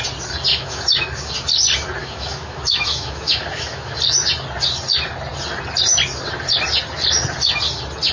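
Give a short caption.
Small birds chirping.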